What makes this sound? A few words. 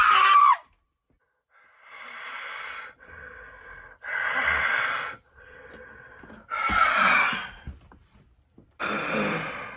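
breathing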